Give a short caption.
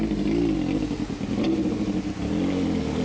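Yamaha R1's inline-four engine running at low speed.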